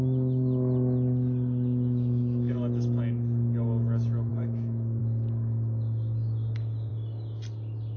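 A steady, low-pitched humming drone with overtones that fades gradually in the second half, with a few faint bird chirps.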